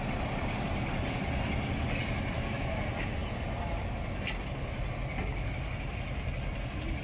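British Rail diesel locomotive running as it hauls coaches out of the station, with a steady low engine rumble. A sharp click is heard about halfway through.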